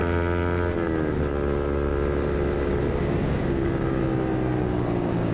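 Yamaha MT-15's single-cylinder engine running under way. The engine note drops about a second in as the throttle eases, then holds and sinks slowly, with rushing air on the microphone.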